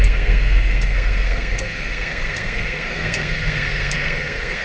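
Kymco Like 125 scooter's turn-signal flasher ticking evenly, a little more than once a second, over a steady hiss of rain. The scooter's low engine rumble fades about two seconds in.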